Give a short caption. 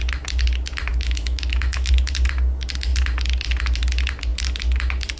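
Continuous typing on an F1-8X mechanical keyboard with factory-lubed HMX Macaron switches on POK stems, GMK Fuji keycaps and an aluminium plate over a hotswap PCB, with no foam. The keystrokes come in a dense, fast stream.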